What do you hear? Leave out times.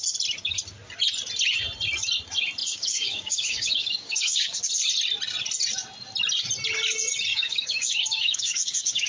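A flock of budgerigars chirping and chattering without a break, many high calls overlapping.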